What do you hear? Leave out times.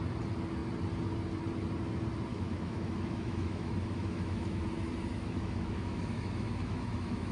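Steady city street traffic rumble from passing vehicles.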